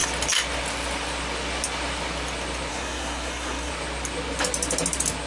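A few sharp clicks from the plastic connector being handled, then near the end a quick run of about ten clicks as a snap-off utility knife's blade is slid out, over a steady low hum.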